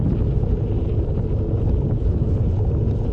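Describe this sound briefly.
Wind buffeting the microphone over the steady hum of a knobby Maxxis Minion DHR II 29x2.6 mountain-bike tyre rolling at speed, with a few faint clicks.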